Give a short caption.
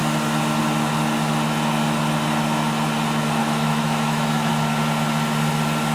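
Electric random orbital sander with a dust-extractor hose attached, running steadily as it sands a wooden floor transition strip.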